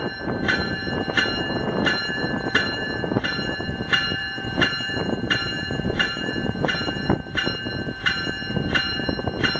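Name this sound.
railroad bell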